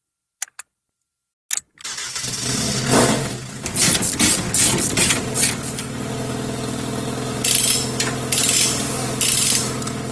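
A few clicks, then the 650 bhp four-wheel-drive Ford Fiesta rally car's engine starts about one and a half seconds in. It is blipped several times and settles into a steady idle.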